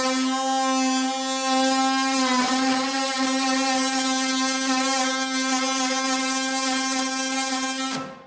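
Cordless DeWalt oscillating multi-tool running at one steady pitch, its blade cutting into a seized screw in a steel hardtop, with a brief falter about a third of the way in; the motor cuts off near the end. The blade is one meant for wood with nails, and it is not really cutting the metal.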